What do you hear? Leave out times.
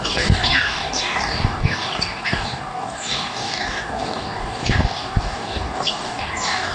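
A group of banded mongooses chirping while mobbing a snake, many short, high, falling squeaks overlapping one another. A few dull thumps come through.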